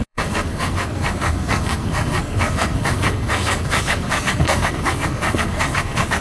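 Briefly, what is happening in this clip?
Small RETROL model steam beam engine running.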